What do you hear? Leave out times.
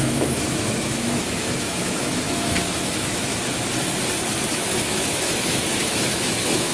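Märklin H0 model of a BR 23 steam locomotive running along the layout track and pulling its wagons. Its electric motor makes a steady hum, mixed with the rolling noise of wheels on the rails.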